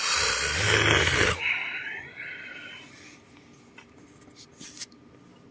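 A man's loud, breathy yawn with a low voiced groan, lasting over a second and trailing off quietly. A few faint clicks follow near the end.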